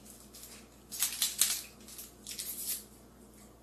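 Paper Sweet'N Low packet rustling and crackling as it is torn open, in two short bursts about a second apart.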